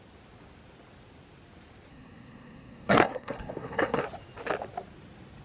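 A single sharp knock about two and a half seconds in, followed by a quick series of shorter rustling knocks for about two seconds.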